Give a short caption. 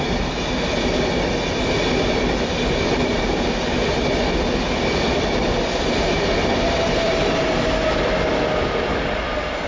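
ÖBB Railjet passenger train with its Taurus electric locomotive passing close by.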